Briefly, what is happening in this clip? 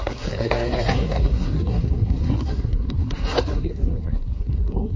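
Steady low rumble of wind buffeting an action camera's microphone aboard a small boat at sea.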